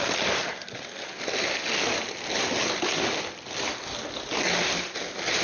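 Packaging being pulled off and crumpled by hand, in irregular bursts of crinkling noise, several of them louder than the rest.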